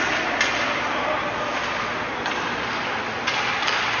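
Ice hockey game sounds in a rink: a steady arena din broken by a few sharp clacks, typical of sticks striking the puck.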